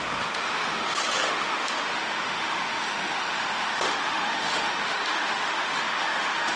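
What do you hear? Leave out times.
Plastic chassis of an Epson inkjet printer being turned over and handled on a wooden table.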